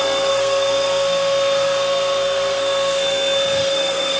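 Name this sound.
CNC router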